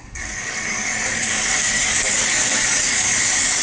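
Sliding shade-cloth canopy being drawn along its overhead wire cables by a pull cord, its runners sliding on the wires. A steady mechanical sliding noise starts about a third of a second in and grows louder over the first second, then holds.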